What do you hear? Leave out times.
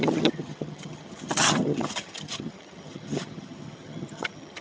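Footsteps walking through dry fallen leaves and grass, heard as scattered, uneven steps.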